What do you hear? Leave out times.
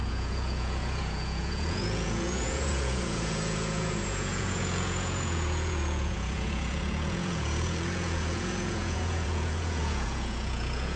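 Off-road 4x4's engine running under load, its pitch rising and falling as it is worked over rough ground, with a thin high whine rising and falling alongside.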